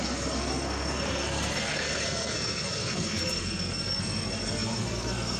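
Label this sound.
ambient noise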